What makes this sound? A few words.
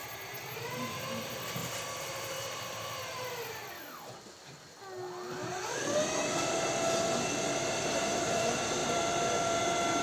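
boat motor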